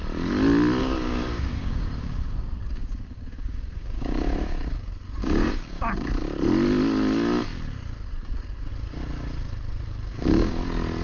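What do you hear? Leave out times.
Dirt bike engine being ridden, revving up and falling back again and again as the throttle opens and closes.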